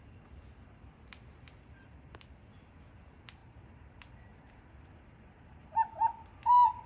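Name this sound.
parrot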